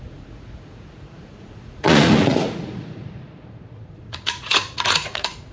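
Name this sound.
rifle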